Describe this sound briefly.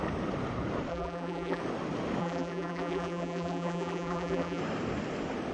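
Steady rush of surf breaking on a sandy beach, mixed with wind buffeting the microphone into a low rumble.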